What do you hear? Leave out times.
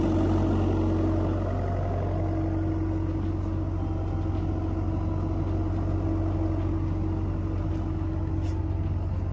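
Diesel engine of a Bobcat 337 mini excavator running steadily with a constant hum.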